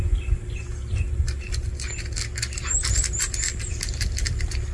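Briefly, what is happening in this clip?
A cat crunching dry kibble from a ceramic bowl, a run of quick crisp clicks, with birds chirping in short high notes now and then over a steady low rumble.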